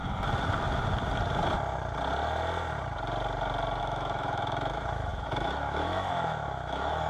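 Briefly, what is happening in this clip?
1969 Honda SL90's single-cylinder four-stroke engine running at a steady cruise under heavy wind rush, its pitch sagging slowly.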